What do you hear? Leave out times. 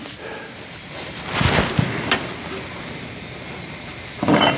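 A steel rule and a metal square sliding and being set down on the sawn end of an oak log. Soft scraping, with a few light clicks.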